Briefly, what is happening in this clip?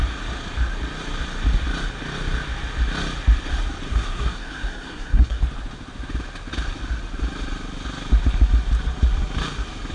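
Yamaha WR250R dirt bike's 250 cc single-cylinder four-stroke engine running under way, its revs rising and falling, with bursts of low rumble over it.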